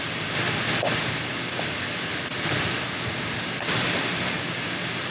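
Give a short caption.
Irregular clicks of a computer mouse, about fifteen of them, while vertices are selected and moved in a 3D modelling program.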